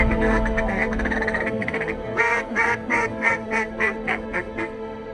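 Duck quacking: a fast run of quacks, then from about two seconds in a series of about ten evenly spaced quacks that grow fainter and stop shortly before the end.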